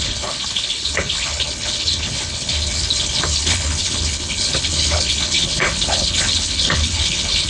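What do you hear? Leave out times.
Knife knocking on a wooden cutting board while slicing chicken gizzard.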